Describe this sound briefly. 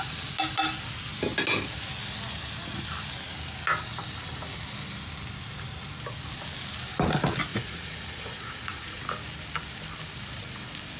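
Sliced mushrooms sizzling steadily in a frying pan as they are stirred and tossed.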